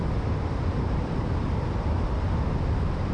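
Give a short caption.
Steady road and engine noise of a car driving through a road tunnel.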